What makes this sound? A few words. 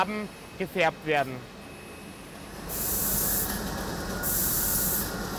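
paint sprayer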